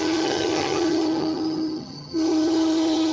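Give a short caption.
Sounder commuter train horn sounding in long blasts.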